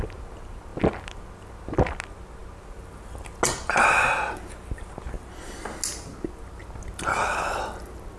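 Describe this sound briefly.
A man gulping carbonated water from a glass mug.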